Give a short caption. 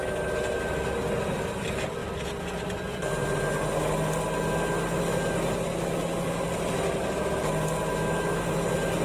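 Fendt 724 Vario tractor's six-cylinder diesel engine running steadily under load while pulling a four-furrow reversible plough. Its engine note shifts in pitch and level a few times.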